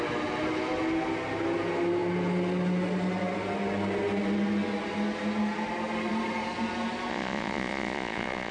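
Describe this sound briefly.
Electric multiple unit pulling out along the platform. Its traction motors give a whine in several tones that rise steadily in pitch as it gathers speed, over the rumble of wheels on rail.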